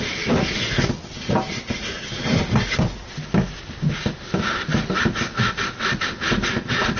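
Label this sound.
scrubbing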